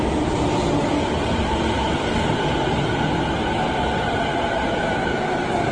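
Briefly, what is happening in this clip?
Toei 10-300 series electric subway train running into the station and braking to a stop. A rumble of wheels on rail carries high whining tones as it slows.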